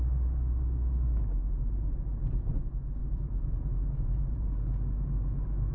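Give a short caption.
A car driving slowly in city traffic: a steady low engine and tyre rumble with faint light ticks.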